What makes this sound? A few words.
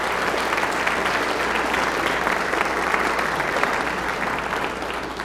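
applause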